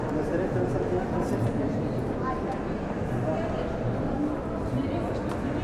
Vilnius Art11 fair - walk through
short walkthrough international Vilnius Art11 fair
July 2011